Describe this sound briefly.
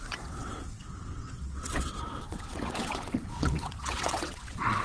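Water sloshing and dripping at the side of a kayak while a hooked pickerel is landed, with a few short breathy gasps.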